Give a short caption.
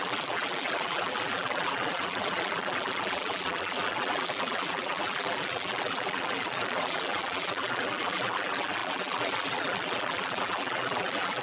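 Heavy rain falling steadily, an even hiss of downpour on a paved parade ground.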